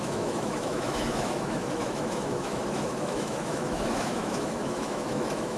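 D53K CNC radial-axial ring rolling mill running as a red-hot steel ring turns between its rolls: a steady mechanical rumble with faint clatter.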